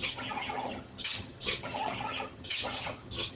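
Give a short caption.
4xiDraw pen plotter at work.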